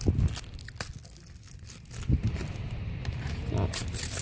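Clear plastic wrapping on a small Shopkins cardboard box crinkling and tearing as it is pulled open by hand, with a few soft handling bumps.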